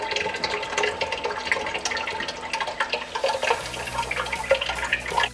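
Water pouring from a glass coffee carafe and splashing steadily, cutting off suddenly near the end.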